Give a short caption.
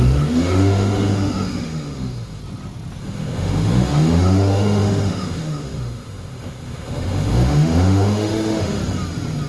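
Straight-piped, turbocharged Toyota 2JZ inline-six running at idle.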